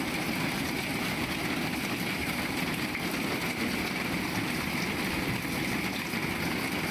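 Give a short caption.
Rain falling steadily onto standing floodwater, an even, unbroken hiss.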